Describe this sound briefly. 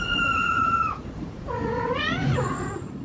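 Cats meowing: three high, thin mews, the last one rising in pitch.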